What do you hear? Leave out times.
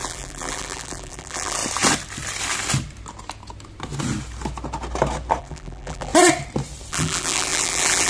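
Thin plastic wrapping bag crinkling and rustling as a wristwatch is unwrapped by hand, in two long spells, with a few sharp knocks of cardboard box handling.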